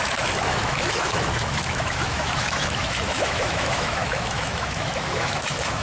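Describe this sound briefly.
Shoreline ambience at low tide.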